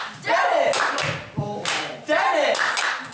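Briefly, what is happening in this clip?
Actors' voices on a stage, speaking and calling with wide, theatrical swoops in pitch, broken up by sharp handclaps.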